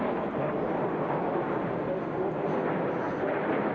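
Steady jet noise from a nine-ship formation of BAE Hawk T1 jet trainers flying overhead, their Adour turbofan engines making a continuous, even rushing sound.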